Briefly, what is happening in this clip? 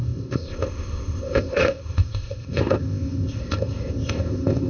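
Clicks, scrapes and knocks of soil and a small wooden block being handled and dropped into a handmade toy dump truck's bed.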